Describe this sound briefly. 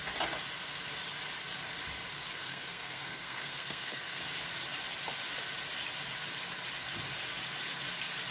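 Minced meat and chopped onions frying in oil in a pan, a steady sizzling hiss.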